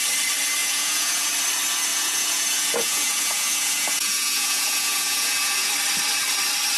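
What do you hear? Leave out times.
Bandsaw running and cutting through a bark-covered log: a steady hiss over a machine hum.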